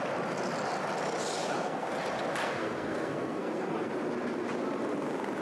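Skateboard wheels rolling over a concrete floor: a steady rumble with a few faint clicks.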